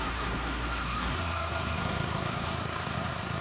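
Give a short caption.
Two-cylinder Kawasaki engine of a zero-turn mower running steadily.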